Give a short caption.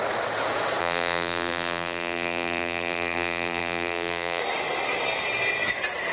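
Circular saw tilted to 45 degrees starting up abruptly and ripping a bevel along the edge of a wooden board, guided by a clamped straight edge; a steady motor whine with the noise of the blade cutting wood.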